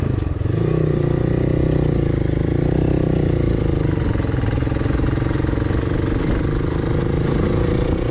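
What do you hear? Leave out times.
Motorcycle engine running while riding, heard from on the bike over a steady low rumble of wind.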